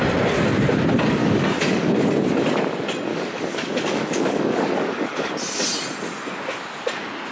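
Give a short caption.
Freight train passing.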